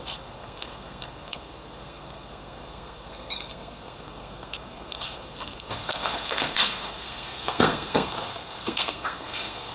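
Handling noise from a phone being moved while filming: scattered sharp clicks, then a busier stretch of clicks and rustling from about halfway through, with one loud click in the middle.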